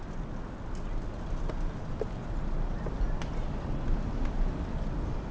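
A few faint, scattered clicks and taps of hands working a portable jump starter and its cable, over a low steady background rumble.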